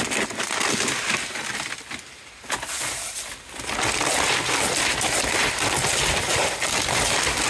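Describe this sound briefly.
Woven plastic feed bag rustling and crinkling as a plastic tub scoops through dry sweet feed and cracked corn, the grain rattling and pouring, in three long bursts with short pauses between.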